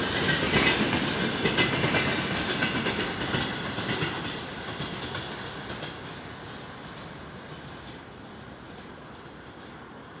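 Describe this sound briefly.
Freight train of railway tank cars rolling past, the wheels clattering rhythmically over the rail joints.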